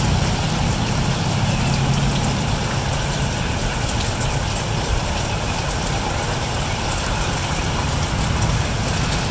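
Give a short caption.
Steady rain falling on grass and pavement, an even hiss with no single drops standing out.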